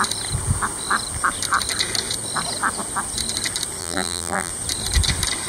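Domestic ducks quacking: a scatter of short calls from several birds, repeated every half second or so.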